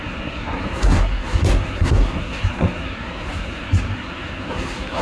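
About half a dozen dull thumps and knocks at irregular intervals: objects being handled and set down on a hard surface.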